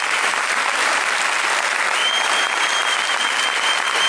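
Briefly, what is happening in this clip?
Large theatre audience giving a standing ovation: dense, steady clapping, with voices calling out over it.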